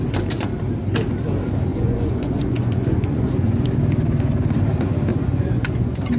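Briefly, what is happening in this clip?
Metal spatulas scraping and tapping on the stainless-steel cold plate of a rolled-ice-cream pan as chocolate ice cream is chopped and spread: a string of sharp irregular clicks over a steady low hum.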